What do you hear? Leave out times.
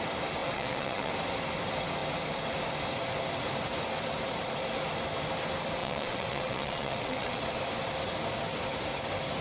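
Metal lathe turning a steel bar, the cutting tool peeling off curling chips.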